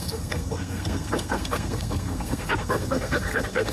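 Young Dutch Shepherd panting in quick, even breaths, close by.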